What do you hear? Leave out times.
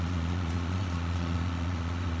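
Standing 12-series passenger train giving off a steady, deep, engine-like hum from its on-board equipment.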